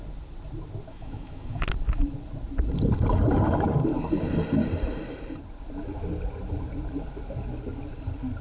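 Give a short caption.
A scuba diver breathing through a regulator, heard underwater.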